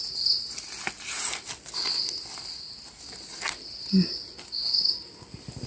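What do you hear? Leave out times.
A steady high buzz of insects.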